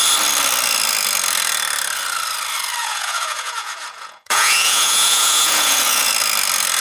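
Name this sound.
power tool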